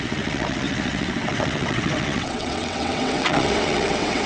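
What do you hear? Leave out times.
A vehicle engine idling steadily.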